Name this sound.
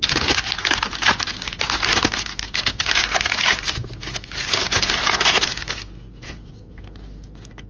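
parchment paper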